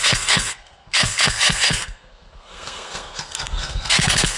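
G&G PCC9 airsoft electric gun firing: a quick string of shots, a second string about a second later, then a short fast burst about four seconds in.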